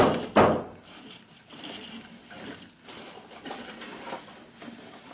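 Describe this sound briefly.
Bursts of knocking and clattering from a sewer inspection camera's head and push cable as they are pulled out of the pipe, handled and fed back in.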